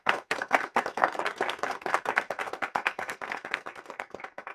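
Audience clapping, the claps thinning out and dying away near the end.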